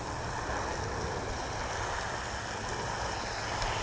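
Steady wind noise on the microphone: a low rumble under an even hiss.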